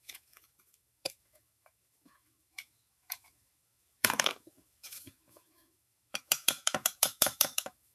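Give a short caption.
Clear plastic cases and lids crackling and clicking as they are handled and pried open, in several bursts of rapid clicks.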